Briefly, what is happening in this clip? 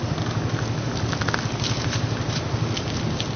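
A chewy cheese bread ball (Motchy Ball Cheese) being squeezed and torn apart by hand.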